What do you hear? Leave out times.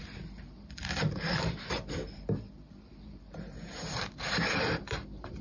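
Large cleaver-style kitchen knife slicing through a yellow bell pepper on a wooden cutting board: two stretches of crisp cutting noise, with several sharp knocks of the blade on the board.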